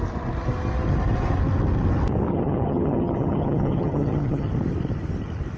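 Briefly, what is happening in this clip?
Wind buffeting the microphone and fat tyres running on asphalt as a 750 W electric bike rides along, with a faint whine from its brushless motor that rises in pitch at times.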